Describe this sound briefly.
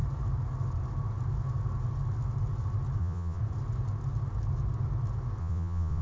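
Steady low road rumble heard inside a car cruising on a highway: engine and tyre noise with no change in speed, and a faint steady tone above it.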